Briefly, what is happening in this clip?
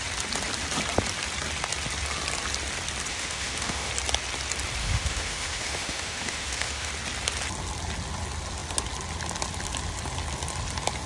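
Steady rain falling on wet leaf litter, with scattered sharp drop ticks.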